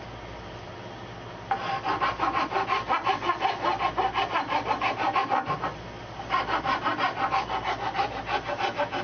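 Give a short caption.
Hand file rasping along the edge of an oak board in quick, repeated back-and-forth strokes.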